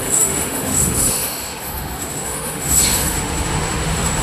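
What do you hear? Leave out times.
Truck running downhill on a ghat road, heard from inside the cab: engine drone and road noise.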